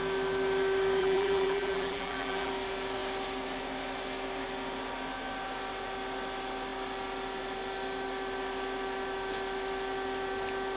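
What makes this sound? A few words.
CNC lathe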